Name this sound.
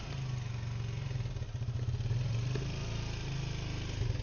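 motorcycle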